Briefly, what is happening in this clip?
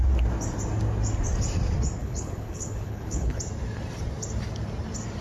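Songbirds chirping.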